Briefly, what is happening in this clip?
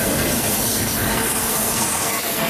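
Loaded double-stack intermodal well cars rolling past on steel rails, a steady loud rumble and clatter of wheels. Several high steady wheel-squeal tones ring over it.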